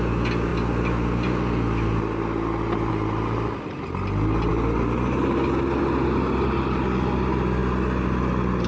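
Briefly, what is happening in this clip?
JCB 3DX backhoe loader's diesel engine working under load as the front loader pushes and lifts soil.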